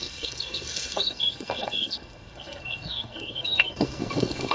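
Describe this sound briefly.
Food frying in a pan, a steady sizzle, with a wooden spatula stirring and a few sharp knocks against the pan.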